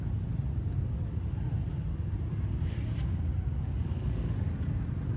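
Busy street-market ambience: a steady low rumble of passing traffic with indistinct voices, and a brief hiss about two and a half seconds in.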